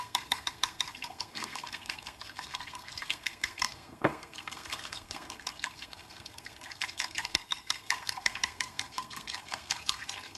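Wire whisk beating hot lemon gelatin in a glass bowl to dissolve it: the wires click quickly against the glass, about five strokes a second, with the liquid swishing. One louder knock comes about four seconds in.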